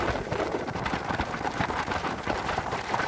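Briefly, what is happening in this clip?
Tropical squall: strong gusting wind blasting across the microphone over choppy, rain-lashed water.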